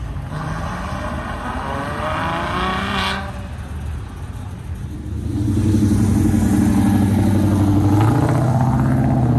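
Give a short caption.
Car engines idling.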